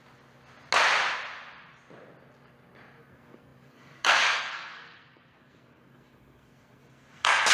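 Baseball bat hitting pitched balls in an indoor batting cage: three loud, sharp cracks about three seconds apart, each fading over about a second, the last followed at once by a second knock. A low steady hum runs underneath.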